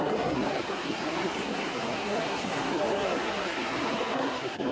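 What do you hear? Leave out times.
Boeing 777 airliner's jet engines rumbling loudly as it rolls down the runway after touchdown.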